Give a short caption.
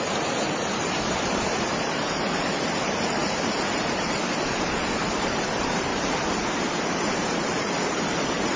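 River rapids rushing over boulders: a steady, even wash of fast water.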